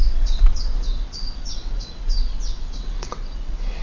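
A small bird singing: a quick run of short, high, falling chirps, about four a second, lasting roughly three seconds, then a single light click.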